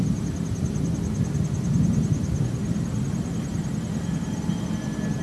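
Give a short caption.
A lashup of several Grand Trunk diesel-electric road locomotives hauling a long freight train, their engines making a steady low rumble as the train approaches.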